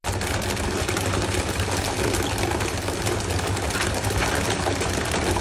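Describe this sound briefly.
Fishing boat's engine running steadily under the even hiss and splash of water spray over the stern.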